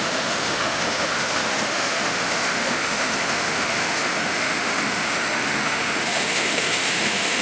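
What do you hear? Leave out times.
Small waterfall with a modest flow, thin streams of water running down a steep rock face and splashing onto stones: a steady hiss of falling water.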